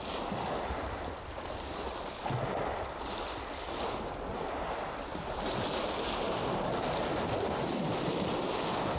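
Sea waves washing onto a pebble beach, with wind buffeting the microphone; the surf grows louder in the second half.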